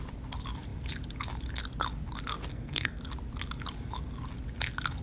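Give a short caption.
Close-miked chewing of sour gummy worms.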